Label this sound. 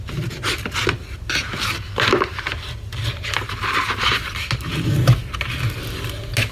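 paper rubbing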